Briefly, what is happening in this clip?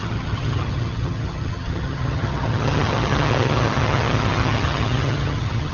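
Waves washing against a rock ledge, with wind rumbling on the microphone.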